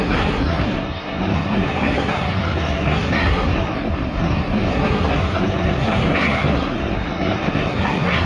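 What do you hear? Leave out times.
Diesel-hauled freight train passing, its wagons' wheels clattering over the rail joints in a steady clickety-clack, with a few brief high wheel squeaks.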